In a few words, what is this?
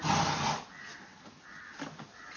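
horse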